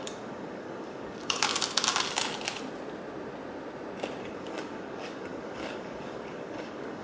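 A bite into a slice of crusty bread, crunching in a quick crackly burst about a second in, followed by a few faint chewing clicks.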